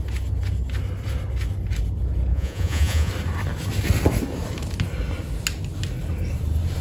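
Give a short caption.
Hands working at a motorcycle engine's oil filter mount.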